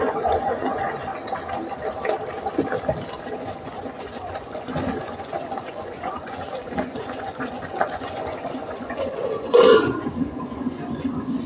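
A spatula stirring and scraping cooked biryani rice in a pot, with small scrapes and clicks. Near the end a stainless steel lid is set back on the pot with a sharp, ringing clang.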